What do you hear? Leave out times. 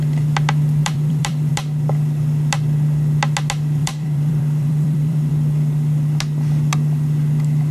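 Handling noise while the camera and steel workpiece are repositioned on a workbench.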